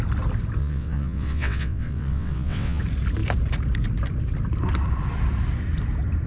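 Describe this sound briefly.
Wind rumbling on the microphone over open water, with small splashes and ticks of water lapping against the kayak hull.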